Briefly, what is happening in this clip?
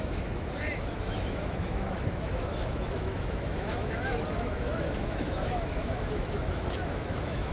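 Steady babble of a large seated crowd talking, with many overlapping voices and no single voice standing out.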